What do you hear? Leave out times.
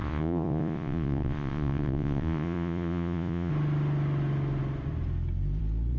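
Exhaust of a Nissan 370Z's 3.7-litre V6, heard at the tailpipe while driving with the stock catalytic converters still fitted.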